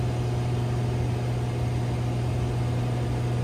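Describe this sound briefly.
Light high-wing propeller plane in flight, heard from inside the cabin: the engine and propeller make a steady, unchanging drone.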